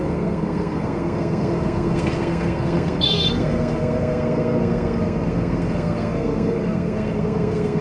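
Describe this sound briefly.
City bus in motion, heard from inside the passenger cabin: a steady engine and drivetrain hum with road noise and light rattles, its pitch rising and falling as the bus speeds up and slows.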